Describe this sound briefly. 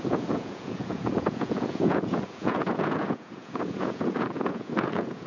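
Wind buffeting the microphone in irregular gusts, a rough rumbling noise that rises and falls.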